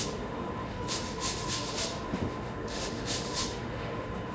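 Lemon peel being zested on a handheld rasp grater: faint scraping strokes in short quick runs.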